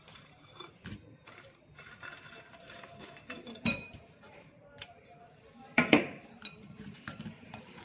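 A metal spoon clinking against a glass bowl as small fried dough balls are tipped into a thick sauce: scattered sharp clinks and knocks, the loudest about three and a half and five and a half seconds in.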